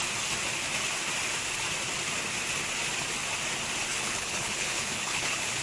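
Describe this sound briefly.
White water rushing and splashing over rocks in a small cascade: a steady, unbroken rush.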